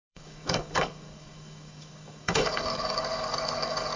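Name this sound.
sound effect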